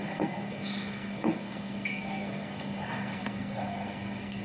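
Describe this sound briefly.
Metal spoon and fork clinking and scraping against a ceramic bowl while scooping fried rice, with about five sharp clinks.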